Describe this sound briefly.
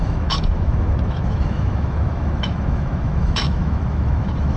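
Iron barbell plates clinking against the bar a few times, sharp single clinks as the loaded barbell is lifted and moved, over a steady low rumble.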